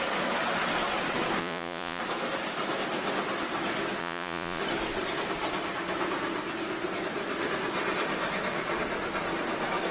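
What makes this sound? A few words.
steam train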